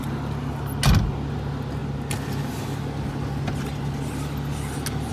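Car engine and road noise heard from inside the cabin, a steady low hum as the car gets under way. One sharp knock about half a second in is the loudest thing.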